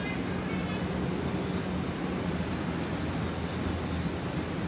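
Steady low rumble and hum of background engine-like noise, with a short run of faint high chirps just after the start.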